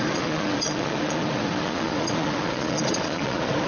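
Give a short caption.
A small dog scuffling on bedding close to the phone.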